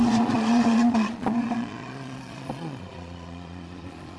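Two hatchback drag cars, one a silver VW Golf, launching together at full throttle. The loud engine note breaks twice in quick succession as they shift up, then drops away sharply about two seconds in as the cars pull away down the strip.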